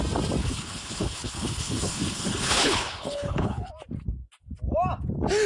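Excited voices calling out over a rough rushing noise, with a short hiss about two seconds in. The noise breaks off, and the calls rise and fall in pitch near the end.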